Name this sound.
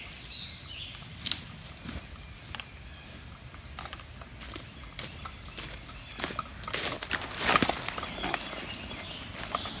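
footsteps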